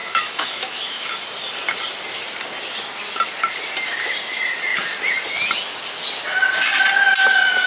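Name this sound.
baking tray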